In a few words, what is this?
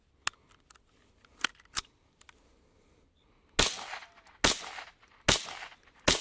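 rifle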